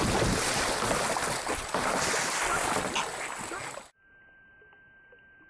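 A goose beating its wings against a kayaker, with loud water splashing and thrashing. The sound cuts off suddenly about four seconds in, leaving only a faint steady high tone.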